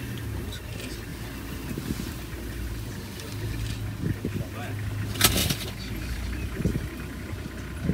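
Vehicle engine idling with a steady low hum, with a brief rushing noise about five seconds in.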